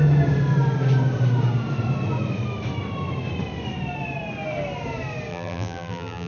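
Tokyu 3000 series train's Hitachi IGBT VVVF inverter and traction motors whining as the train brakes into a station. Several tones fall steadily in pitch and fade as it slows toward a stop, heard from inside the car, with a low rumble dying away about two seconds in.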